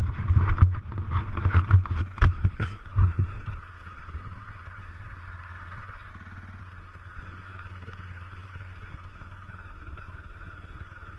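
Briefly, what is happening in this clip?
Dirt bike engine idling steadily.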